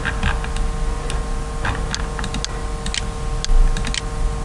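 Computer mouse clicking: about ten sharp single clicks at uneven intervals, roughly one every half second, over a faint steady hum.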